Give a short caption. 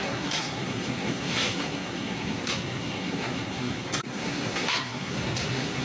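Metal spatula and ladle scraping and clanking irregularly against a large flat griddle (tawa) as a big batch of tomatoes for pav bhaji is stirred and mashed, over a steady sizzle and a low, even background hum.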